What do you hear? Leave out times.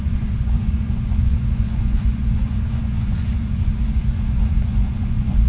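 Pencil scratching on sketchbook paper in short strokes, on and off, as lines are sketched. A steady low hum runs underneath.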